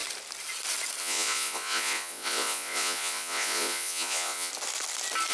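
Dry leaf litter and twigs on the forest floor rustling and crackling in an irregular run of small snaps.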